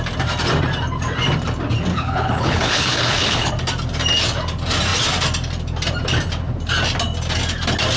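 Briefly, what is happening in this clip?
Kubota KX040-4 mini excavator's diesel engine running steadily while its steel tracks clank and rattle down a trailer's metal ramps.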